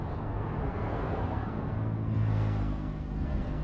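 A motor vehicle passing on the road beside the bicycle: a low engine hum and tyre noise swell and then fade over about three seconds.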